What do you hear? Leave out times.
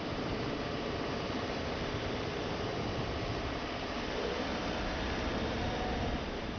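Car driving on a paved road: steady engine and tyre noise, the engine note shifting up and down as the car slows and accelerates through the bends.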